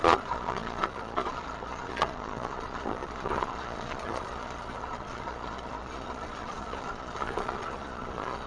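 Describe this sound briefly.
Massey Ferguson 135's 2.5-litre three-cylinder diesel engine running steadily, with several loud sudden knocks.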